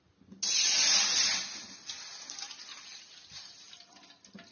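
Water poured from a steel tumbler into an empty aluminium kadai, splashing loudly as it starts about half a second in, then running on quieter.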